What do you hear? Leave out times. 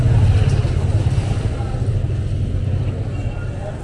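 Busy city street ambience.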